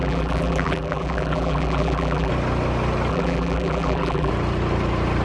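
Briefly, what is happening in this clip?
Engine running steadily to drive a hydraulic wood splitter's 28 gpm pump, with split firewood knocking and clattering as pieces are handled and stacked.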